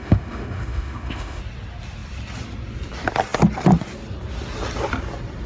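A few knocks and bumps of a phone camera being handled and set down on a surface, with a louder cluster of sharp knocks about three and a half seconds in.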